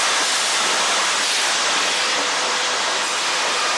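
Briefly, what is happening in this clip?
Sawmill machinery running: a loud, dense, steady noise of conveyors and saws with a few faint whining tones.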